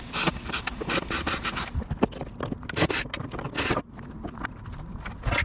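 Wooden leg blocks and a plywood bed panel being handled on a plywood worktop: a run of irregular scrapes and knocks, wood against wood.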